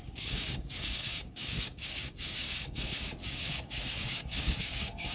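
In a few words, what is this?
cicada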